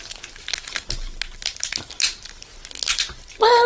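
Cooked lobster tail shells cracking and crinkling as they are pulled apart by hand, with several sharp cracks. Near the end a voice lets out a short hum.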